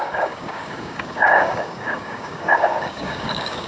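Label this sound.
breathing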